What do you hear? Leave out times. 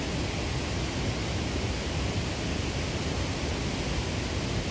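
Steady rush of white water pouring over rocky rapids at a waterfall, an even, unbroken noise.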